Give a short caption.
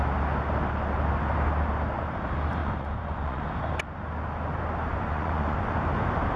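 Steady roar of distant road traffic.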